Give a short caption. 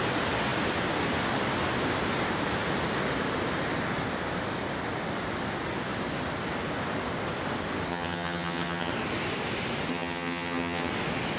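Muddy floodwater pouring fast over the rock ledges and rapids of a waterfall, a steady, even rush of water. The river is swollen by a flash flood.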